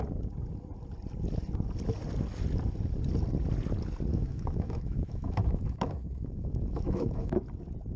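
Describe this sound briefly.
Wind buffeting the microphone over water lapping against a plastic fishing kayak's hull, with a few light knocks scattered through.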